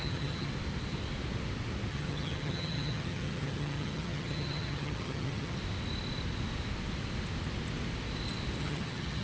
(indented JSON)
{
  "title": "Al Foster Trail, Eureka, Missouri, USA - Al Foster Southern Terminus",
  "date": "2020-10-31 16:48:00",
  "description": "Wind rustling through dry fall foliage on the bank of the Meramec River at the current southern terminus of the Al Foster Trail near Rebel Bend – a large crescent shaped curve in the river. During the Civil War this area was said to provide the best route for secessionists to travel back and forth from St. Louis to the south.",
  "latitude": "38.54",
  "longitude": "-90.63",
  "altitude": "134",
  "timezone": "America/Chicago"
}